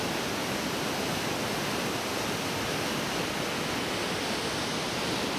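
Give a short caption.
Steady rushing of whitewater cascading and falling through a narrow rock canyon, an unbroken wash of water noise.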